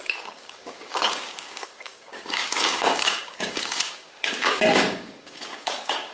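Footsteps crunching through rubble of broken floor tiles and plaster, with clinks of tile fragments knocking together; the loudest step comes about four and a half seconds in.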